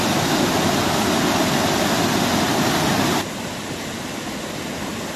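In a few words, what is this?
stream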